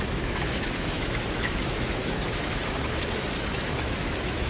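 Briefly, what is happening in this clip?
Stone garden water fountains splashing and trickling in a steady, even patter, over a steady low rumble.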